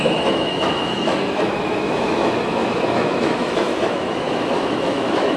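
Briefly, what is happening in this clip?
R160 New York City subway train pulling out of the station.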